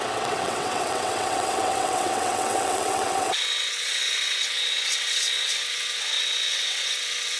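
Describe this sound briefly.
Central Machinery bench belt sander running steadily while the edge of a glued leather holster blank is sanded against the belt to knock it down even.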